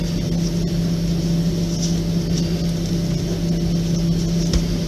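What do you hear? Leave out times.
A steady low electrical hum, with faint soft rustles of hands rolling a sheet of bread dough on a countertop.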